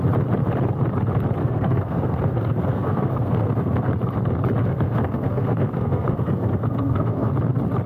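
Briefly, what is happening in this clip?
Laotie ES19 electric scooter ridden over a rough dirt and gravel trail: a steady rumble of tyres on loose rock and wind on the microphone.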